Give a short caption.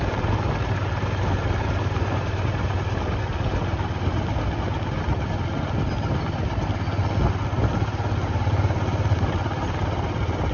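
A vehicle's engine running steadily with road and wind noise, heard from on board as it drives along.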